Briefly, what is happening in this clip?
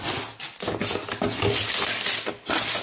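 Packaging and microphone handling.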